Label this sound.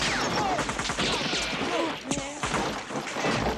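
assault rifle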